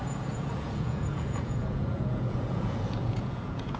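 Steady low road rumble of a moving car, heard from inside the cabin.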